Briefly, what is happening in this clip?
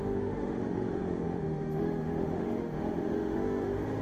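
Honda CRF trail bike's single-cylinder four-stroke engine running as it is ridden over a rough stony track, its revs rising and falling with the throttle.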